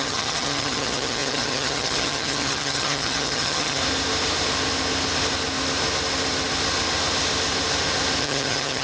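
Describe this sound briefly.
GE P42DC diesel locomotives idling at a standstill: a steady engine drone with a constant hum.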